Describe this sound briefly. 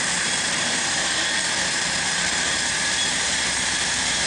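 Steady machine noise from a log sawmill line, with the infeed conveyor and multi rip saw motors running.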